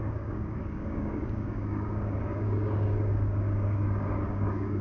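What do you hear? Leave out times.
A steady low hum throughout.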